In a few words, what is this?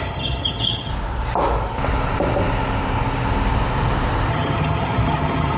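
utensil knock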